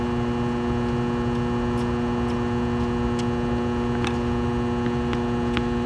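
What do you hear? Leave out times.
Steady electrical mains hum with a low buzzing drone. A few faint tennis ball strikes come through now and then.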